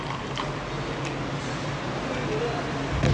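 Water poured from a plastic bottle into a shaker cup with ice in it, a steady pouring sound. About three seconds in, one loud sharp thump.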